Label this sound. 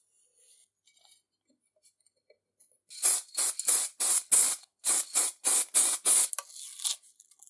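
spray gun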